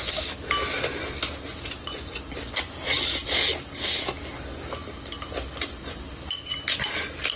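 Close-up eating sounds: chewing and mouth noises while eating pork ribs, with repeated short clicks of chopsticks against the bowl.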